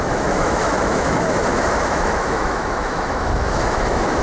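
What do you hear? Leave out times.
Surf breaking and washing up a sandy beach, with strong wind buffeting the microphone.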